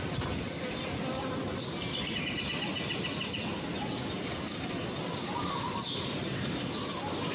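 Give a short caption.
Outdoor ambience of birds calling.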